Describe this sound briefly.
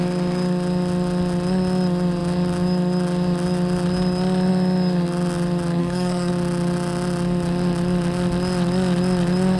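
Quadcopter motors and propellers whining, heard from the onboard camera.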